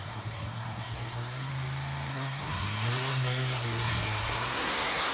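Modified pulling tractor's engine revving with wavering pitch, then opening to full power about two and a half seconds in as the pull starts, holding a loud, steady roar.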